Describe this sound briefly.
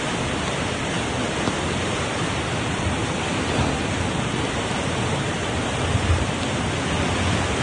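Fast-flowing muddy floodwater rushing down a street in a torrent: a steady, unbroken rush of water.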